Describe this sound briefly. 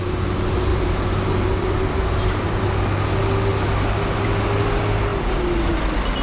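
A moving road vehicle's engine running under steady road and traffic noise.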